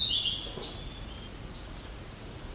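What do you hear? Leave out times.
Blue-throated flycatcher calling.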